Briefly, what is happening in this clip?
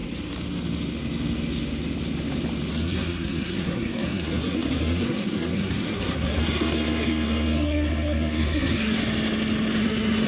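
John Deere 6210R tractor's six-cylinder diesel engine running while it pulls a loaded silage wagon.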